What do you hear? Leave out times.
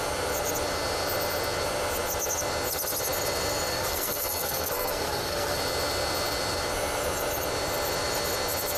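Electric nail drill (e-file) running with a steady whine, its cone-shaped bit grinding old gel off a fingernail with irregular scratchy rasping.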